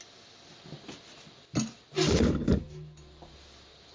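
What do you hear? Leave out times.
Metal tool parts and a ratchet wrench clinking and clicking as an air impact wrench is handled on a workbench.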